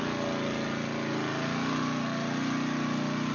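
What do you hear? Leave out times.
Lifted Chevrolet SUV mud truck's engine revving hard under load as it churns through a deep mud hole.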